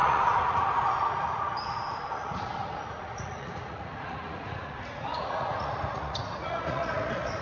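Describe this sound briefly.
Busy, echoing sports hall during volleyball play: players' voices calling and chattering, with repeated sharp thuds of volleyballs being hit and bouncing on the hardwood floor.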